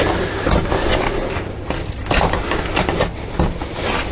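Steel top bar of an MGB rubber bumper being worked loose from its clips by hand: a few sharp metallic clicks and knocks, the loudest about two and a half seconds in, with quiet scraping and rustling between.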